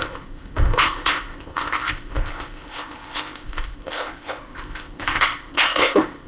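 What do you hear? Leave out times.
Foil hockey-card packs crinkling and rustling as they are handled, with clicks and knocks of the metal tin they come out of. The sounds come in short irregular bursts.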